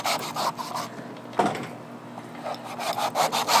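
Chef's knife sawing back and forth through the fibrous husk of a coconut: a run of quick, repeated rasping strokes.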